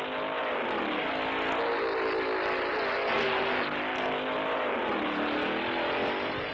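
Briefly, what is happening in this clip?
Open-wheel race car engine running hard, its pitch climbing and dropping again several times as it accelerates and backs off.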